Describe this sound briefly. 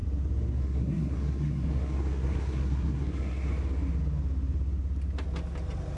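Jeep engines working at low speed as the Jeeps crawl up a rutted, rocky off-road trail, the engine note rising and falling with the throttle.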